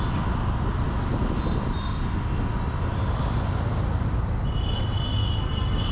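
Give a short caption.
Road traffic: a steady low rumble of passing vehicles.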